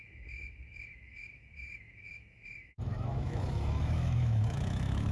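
A run of evenly spaced high-pitched chirps, a bit over two a second, for about three seconds. The chirps cut off suddenly and give way to a four-wheeler's engine running with a steady low rumble and wind noise.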